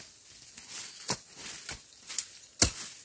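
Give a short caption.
Hand hoes striking dry hillside soil, about five separate chopping thuds at uneven intervals.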